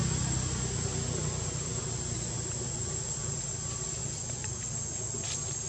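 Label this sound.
insects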